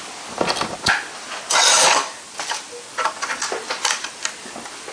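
Light clicks and taps of small iPhone case parts being handled and pressed into place by hand, with a short scratchy rustle about two seconds in.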